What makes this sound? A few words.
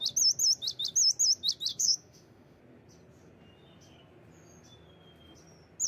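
tit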